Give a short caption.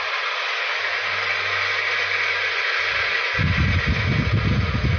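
Wood lathe running as it turns a geta bera drum shell, with a hand rubbing the spinning wood: a steady hiss over a faint hum.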